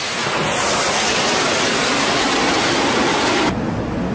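Jet engine at full power as a fighter launches off an aircraft carrier deck: a loud, steady rushing noise. It cuts off abruptly near the end, leaving softer wind and sea noise.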